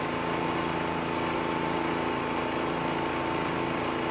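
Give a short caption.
Engines of a John Deere 1025R compact tractor and its front-mounted U-Mount leaf blower running steadily while the blower clears leaves, with a high whine that comes and goes.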